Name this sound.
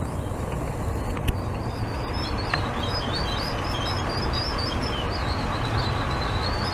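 chirping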